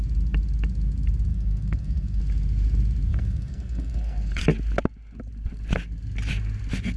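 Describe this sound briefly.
Steady low rumble of wind buffeting a camera microphone on an open boat at sea.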